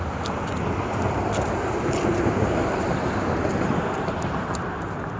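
Kayak cart's wheels rolling over pavement close by, a rumbling rush that grows louder toward the middle and fades as it passes.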